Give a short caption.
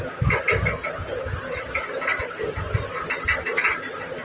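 Irregular soft clicks and low thumps of handling noise as fingers hold and turn a rough stone close to the phone's microphone.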